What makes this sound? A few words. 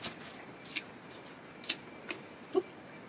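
clicks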